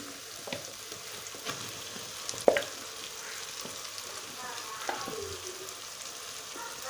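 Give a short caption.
Onions, tomatoes and curry leaves sizzling in hot oil in a metal kadai.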